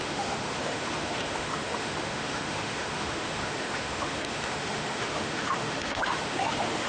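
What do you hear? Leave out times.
Shallow creek water running and trickling steadily at a low level.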